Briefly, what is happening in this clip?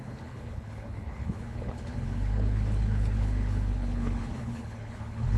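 Off-road truck engine climbing a steep rocky trail.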